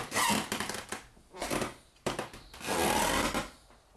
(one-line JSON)
{"title": "St. Gallen (CH), creaking wooden floor, inside", "description": "recorded june 8, 2008. - project: \"hasenbrot - a private sound diary\"", "latitude": "47.43", "longitude": "9.39", "altitude": "669", "timezone": "GMT+1"}